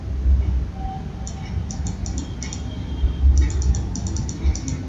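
Computer keyboard and mouse clicking in quick runs of three to five clicks, from about one and a half seconds in, over a few dull low bumps.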